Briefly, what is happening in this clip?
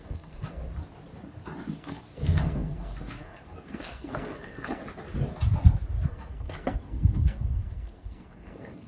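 Beef cattle eating hay at a feed trough: rustling hay and chewing, with several louder low bursts of breath.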